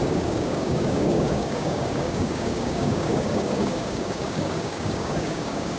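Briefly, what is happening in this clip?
Tropical storm noise: a steady rushing like heavy rain and wind.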